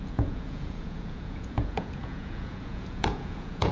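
Metal spoon stirring a liquid of soy sauce, vinegar and bonito flakes in a plastic container, with a few sharp clicks of the spoon knocking the container, the loudest two near the end. A steady low hum runs underneath.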